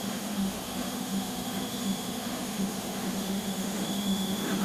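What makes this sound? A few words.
hum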